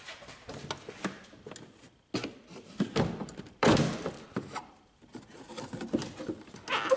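Plastic windshield cowl panel of a Chevy Cavalier being worked loose and pulled out by hand: irregular plastic clicks, knocks and scraping, with a louder scrape about four seconds in.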